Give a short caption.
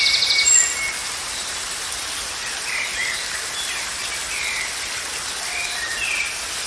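Steady rush of a waterfall.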